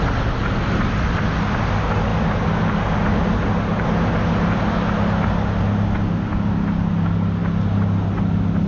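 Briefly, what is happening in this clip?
Motor traffic: a steady low engine drone with a continuous wash of road noise, the engine pitch shifting now and then.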